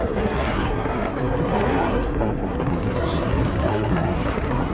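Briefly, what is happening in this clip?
Wind rushing over the microphone of a phone carried on a moving motorcycle, a loud steady rush mixed with road and engine noise.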